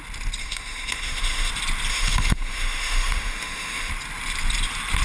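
Wind noise and rumble on a helmet camera riding a chainless downhill mountain bike down a dirt trail, with a few sharp knocks spread through it.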